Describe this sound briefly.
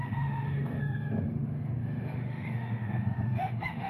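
Several gamecocks crowing and clucking at once, their calls overlapping, over a steady low hum.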